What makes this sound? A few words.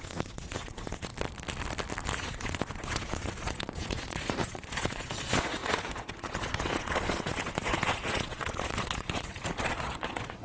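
ice cream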